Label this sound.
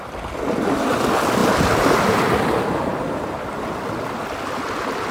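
ocean waves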